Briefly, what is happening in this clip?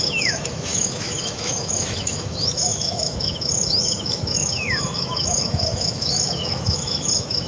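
Insects chirping in repeated rapid trains over a steady high buzz, with a few short falling whistle-like calls scattered through.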